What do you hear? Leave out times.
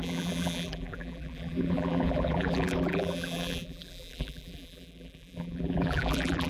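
Scuba diver breathing through a regulator underwater: hissing inhalations through the demand valve alternating with bubbling exhalations, in a slow steady rhythm.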